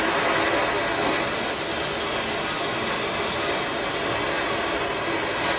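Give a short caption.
Gas torch flame hissing steadily as it heats a steel crank web for a shrink fit, swelling in level a few times as the flame is moved over the work.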